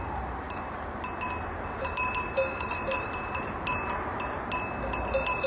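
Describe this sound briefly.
Cowbell on a grazing cow clanking irregularly as the animal moves.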